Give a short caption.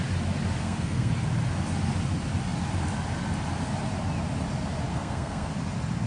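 Steady low rumbling background noise, even throughout.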